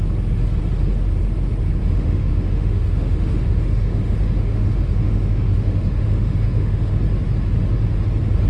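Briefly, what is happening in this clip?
Steady low rumble of a car driving at expressway speed on a rain-soaked road, heard from inside the cabin.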